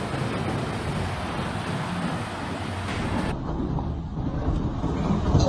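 Steady rushing noise of a heavy storm: pouring rain and floodwater. A little over halfway through it cuts abruptly to a duller recording of howling storm wind.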